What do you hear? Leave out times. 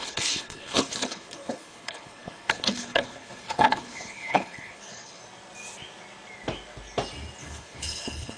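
Irregular knocks and clicks of vinyl records and the turntable being handled while the record is changed.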